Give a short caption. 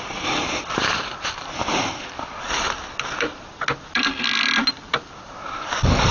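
Farmall 400 failing to start: scattered sharp clicks and mechanical rattles with no engine cranking.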